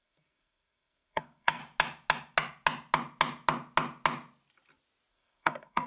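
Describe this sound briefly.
Hand sawing of hardwood dovetails.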